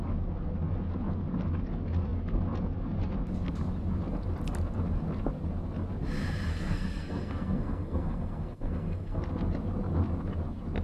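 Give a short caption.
A steady deep rumbling noise, even in level.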